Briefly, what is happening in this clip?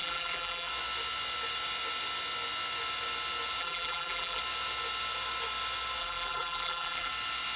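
Wood lathe running steadily with a high whine while a hand-held turning tool cuts the spinning wood-and-resin blank.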